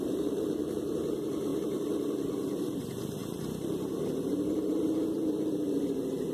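Small electric motor and gears of a 1/10-scale Traxxas TRX-4 crawler whining under load, the pitch rising and falling as the truck creeps up a wooden plank.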